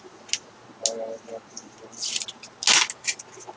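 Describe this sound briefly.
Scattered scratching and rustling as fingers rub and peel leftover double-sided sticky tape off a sheet of white cardstock.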